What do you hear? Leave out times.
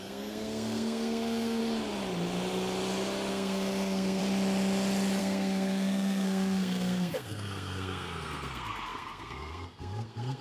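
A burnout car's engine revs up and holds steady high revs while the tyres spin and squeal.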